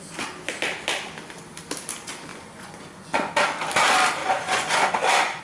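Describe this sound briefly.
Cowboy boots stomping on and trampling model train buildings: repeated crunching, cracking and clattering of the broken pieces underfoot, in bursts of several steps with short pauses between them.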